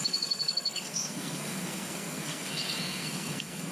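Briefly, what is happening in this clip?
Steady rain falling on leafy foliage.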